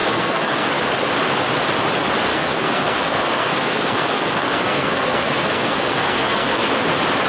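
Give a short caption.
Shallow rocky river rushing through whitewater rapids.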